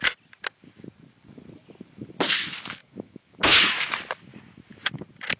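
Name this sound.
gunshot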